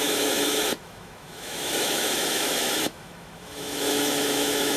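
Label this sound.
FM radio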